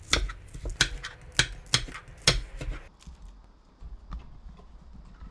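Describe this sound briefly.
Kitchen knife chopping green onion on a wooden cutting board.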